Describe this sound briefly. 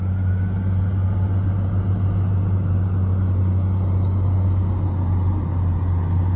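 Heavy diesel engine running with a steady low drone as a dump truck tips its bed to unload dirt, with a few sharp knocks.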